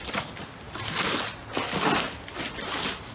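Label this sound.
velcro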